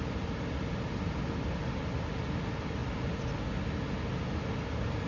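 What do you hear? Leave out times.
Steady low outdoor background rumble.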